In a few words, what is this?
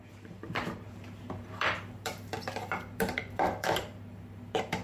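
food chopper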